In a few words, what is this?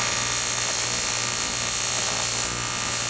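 TIG welder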